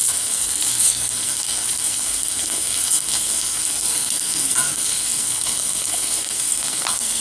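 Stew sizzling steadily in a frying pan, with scattered crinkles and small clicks as the foil-paper wrapper of a stock cube is torn open and the cube crumbled.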